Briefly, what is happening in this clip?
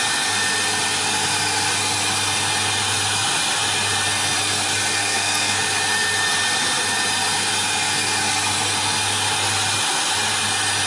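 CNC router spindle running steadily while its cutter carves a foam cylinder turning on the rotary axis.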